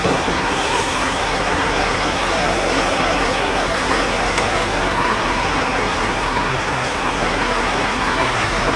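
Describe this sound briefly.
Diesel engine of a heavy semi-trailer truck running steadily as it moves slowly, hauling a low-loader trailer loaded with a diesel locomotive.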